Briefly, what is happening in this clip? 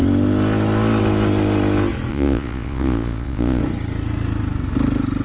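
Off-road enduro motorcycle engine revving up and down, with knocks and rattles from the bike over rough ground.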